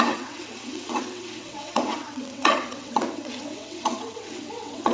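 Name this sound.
stirring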